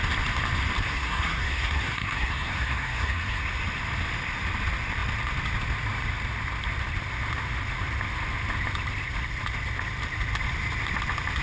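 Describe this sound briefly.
Honda VTR1000's V-twin engine running steadily while the motorcycle cruises along an open road, mixed with wind rush on the camera microphone.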